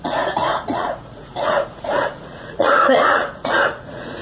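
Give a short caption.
A girl coughing over and over in short fits of several coughs each.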